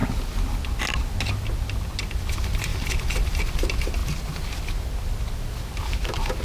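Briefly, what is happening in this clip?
Screwdriver and hands working the terminal screws and wires of a GFCI outlet pulled out of its wall box: scattered small clicks, taps and scrapes of metal on plastic.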